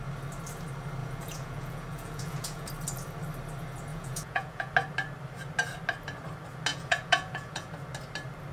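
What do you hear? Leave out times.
Cooking handling sounds: a metal measuring spoon and utensils clinking on a frying pan and seasoning containers as liquid seasonings are spooned in.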